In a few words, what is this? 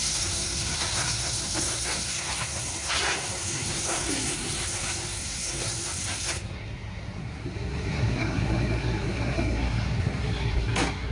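water spray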